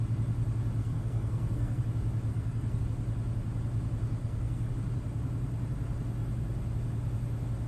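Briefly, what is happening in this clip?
Scania truck's diesel engine drone and tyre noise, heard from inside the cab while cruising on the highway.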